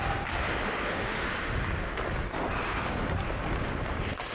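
Wind rushing over the microphone of a camera worn by a skating ice hockey player, a steady buffeting noise, with two sharp clacks, one about half a second in and one near the end.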